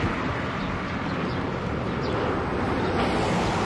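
Caterpillar excavator running on a demolition site, a steady rumble with a few faint light clinks.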